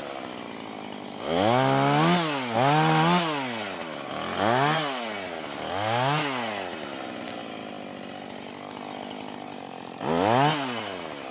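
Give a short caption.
Husqvarna 445 two-stroke chainsaw fitted with a hand-modified ripping chain, bucking a small log.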